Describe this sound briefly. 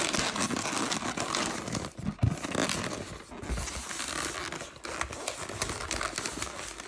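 Latex modelling balloon being twisted and squeezed by hand: a continuous run of rubber rubbing and squeaking, with many short sharp squeaks and creaks throughout.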